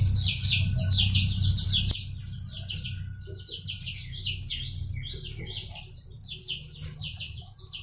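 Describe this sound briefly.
A group of young chicks, about 20 days old, peeping without pause.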